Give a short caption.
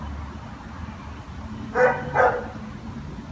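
German shepherd barking in two pairs of barks.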